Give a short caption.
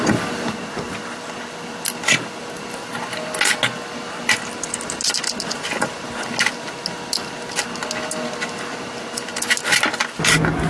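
Scattered clicks and knocks of small plastic parts handled by hand: the circuit board of a Britz 2.1 speaker's wired volume control being fitted back into its round plastic housing after its volume potentiometer was greased.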